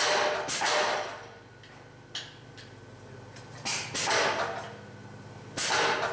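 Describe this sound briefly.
Power hammer striking a hand-held top tool on red-hot bar stock, in short runs of rapid blows with brief pauses between.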